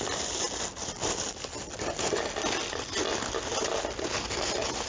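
Thin plastic packaging bag crinkling and rustling as it is handled and pulled open to unwrap a part, with small irregular crackles.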